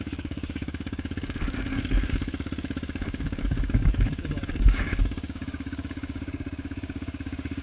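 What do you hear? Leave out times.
Yamaha Raptor 700R quad's single-cylinder four-stroke engine running at a fairly steady pitch under way.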